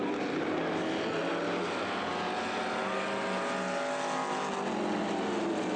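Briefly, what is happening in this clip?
Engines of several demo cars racing around an oval, repeatedly revving up and easing off in rising and falling sweeps as they pass one another.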